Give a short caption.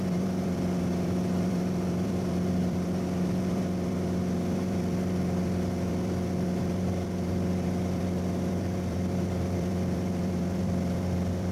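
Single-engine propeller aircraft's engine and propeller running steadily in flight, a constant droning hum heard inside the cockpit.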